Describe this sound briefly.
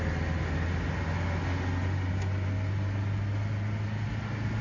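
The 1962 Mercedes L319D van's four-cylinder diesel engine running steadily while driving, its pitch rising and falling slightly, with road noise underneath.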